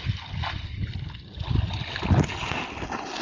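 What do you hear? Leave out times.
Water sloshing and splashing around legs wading through shallow water and a heavy wet cast net being hauled up.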